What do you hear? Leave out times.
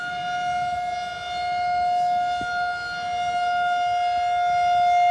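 Federal Signal 2001-130 rotating outdoor warning siren sounding a steady single tone at unchanging pitch.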